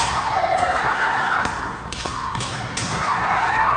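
Kendo fencers' kiai, long wavering shouts, with several sharp clacks of bamboo shinai striking, echoing in a gymnasium.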